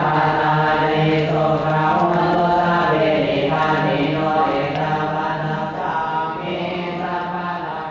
Luang Prabang, Wat Mai, Ceremony
Short extract, longer recordings coming soon.
Luang Prabang, Laos, 20 April 2009, 18:00